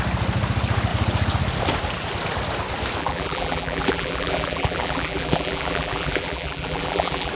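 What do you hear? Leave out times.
Shallow stream rushing steadily over pebbles and stones.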